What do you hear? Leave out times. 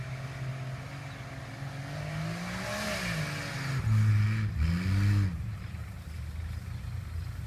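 A Jeep Grand Cherokee's engine revving up and dropping back again and again as it spins doughnuts on a grass field. The revs climb hard in several rounds, with a rushing noise over the loudest stretches.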